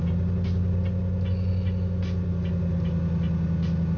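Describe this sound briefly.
Car engine idling steadily, pulled down to idle RPM by a heavy electrical load of around 350 amps from a battery load tester.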